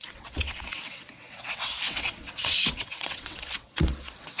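Paper cash and envelopes being handled and shuffled: rustling and crinkling of paper, with light clicks and one sharp knock about four seconds in.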